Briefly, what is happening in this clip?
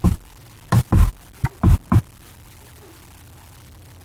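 A few short, dull knocks.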